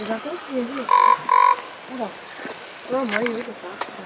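Common raven giving two short calls in quick succession, about half a second apart, a little over a second in.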